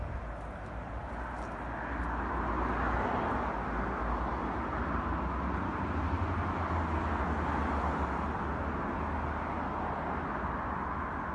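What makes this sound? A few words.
ambient noise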